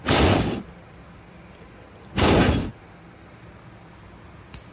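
Two short puffs of breath blown at the beaded lure's small metal spinner blade, each about half a second long and heard as a gust on the microphone, then a faint click near the end.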